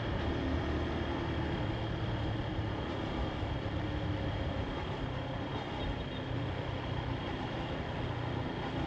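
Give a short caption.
Honda CB223S's air-cooled single-cylinder four-stroke engine running under way at cruising speed, its note swelling and easing a little, over a steady rush of road and wind noise.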